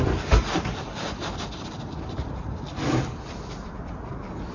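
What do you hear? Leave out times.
Metal engine parts being handled on a wooden workbench: a sharp click.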